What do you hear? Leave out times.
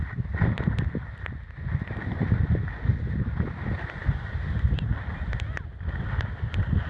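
Wind buffeting the microphone during a fast run down a snow slope, mixed with the continuous scrape of edges carving the snow.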